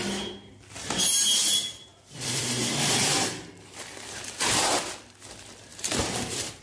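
Clear plastic wrapping crinkling and rustling as it is pulled off an iron wire plant stand, in several bursts, the loudest about a second in.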